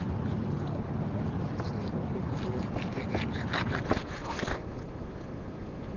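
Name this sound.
background noise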